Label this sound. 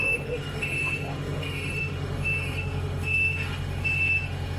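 track loader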